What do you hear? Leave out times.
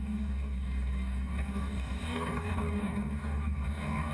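Hexacopter's six BP Hobbies brushless motors and 12-inch propellers droning steadily in flight, heard from the camera on board.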